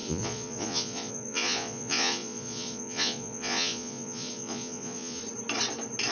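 Metal spatula scraping and stirring semolina in an aluminium kadai, about two scrapes a second. The semolina is being kept moving while it dry-roasts, so that the bottom does not catch.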